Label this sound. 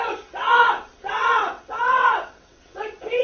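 human voice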